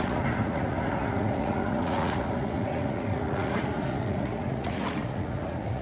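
Steady engine drone of several stock outboard racing boats running at speed across the lake, with a few brief noisy bursts on top.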